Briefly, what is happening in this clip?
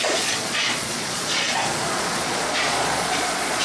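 Metal ladle and small hopper pan knocking and scraping against each other and a bowl of coconut-milk batter in irregular clinks, over a steady hiss.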